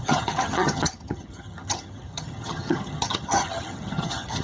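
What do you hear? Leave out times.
Hands kneading stiff puri dough in a stainless steel bowl: irregular soft squishes of the dough being pressed and folded, with light knocks of the steel bowl.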